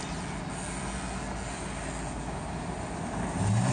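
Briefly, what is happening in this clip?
Chevrolet Silverado 4x4 pickup's engine revving up and down over and over as the truck spins donuts on snow, with the rush of its spinning tyres churning snow.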